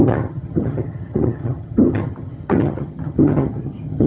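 Footsteps going down a flight of stairs, about one step every two-thirds of a second, over a steady low hum.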